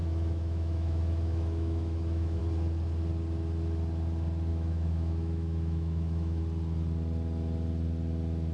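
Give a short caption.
Cessna 172S's four-cylinder Lycoming IO-360 engine and propeller heard from inside the cabin during the climb after takeoff: a loud, steady drone.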